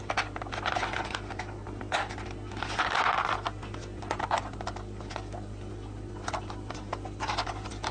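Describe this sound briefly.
Hard plastic clicking, tapping and rubbing as snap-on wheels are pressed onto the metal axles of a plastic toy sports car, in irregular bursts with a few sharper clicks.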